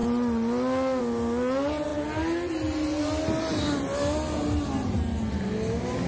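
Stunt sport motorcycle's engine running at high revs while the rider holds a wheelie, the pitch rising and falling with the throttle.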